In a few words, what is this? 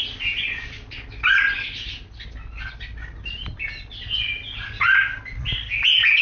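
bulbul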